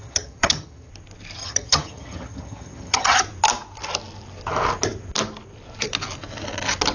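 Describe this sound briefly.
A fingerboard, a miniature skateboard, ridden with two fingers on a plywood surface: sharp clacks as the board's tail pops and the board lands, repeated over and over, with short stretches of its wheels rolling across the wood between them.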